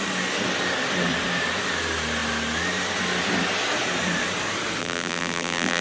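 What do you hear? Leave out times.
Upright vacuum cleaner running steadily with a high motor whine, pushed back and forth across a low-pile rug and hardwood floor.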